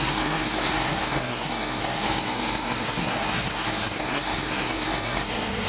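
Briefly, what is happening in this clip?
Air-cooled flat-four engine of a 1943 Volkswagen Schwimmwagen Typ 166 running steadily while the amphibian is under way on the water, with a steady rushing noise over it.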